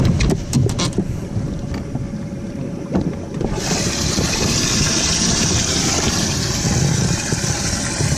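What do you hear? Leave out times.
Clunks and rattles of handling on the deck of a bass boat.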